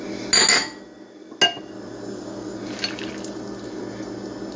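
Small glass ramekins clinking against the rim of a glass mixing bowl as ingredients are tipped in: two sharp, ringing clinks about half a second in, another a second later, then a fainter tap.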